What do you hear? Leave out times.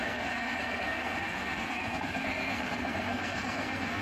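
Passenger coaches of the Poorva Express rolling past at speed: a steady rumble of steel wheels on rail, with a few thin, high wheel squeals drawn across it.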